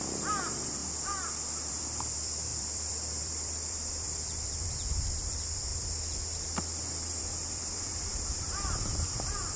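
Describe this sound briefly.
A steady, high-pitched drone of insects, with a crow cawing in four short runs of three to five caws each.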